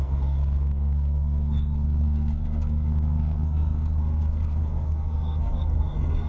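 Car driving at low speed: a steady low engine drone with tyre and road rumble. The engine tones shift slightly about one and a half seconds in.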